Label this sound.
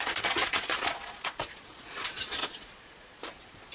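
handling noise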